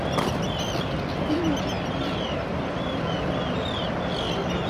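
A flock of Arctic terns calling over and over, many short arching calls overlapping, over a steady rush of noise from the fast-moving water.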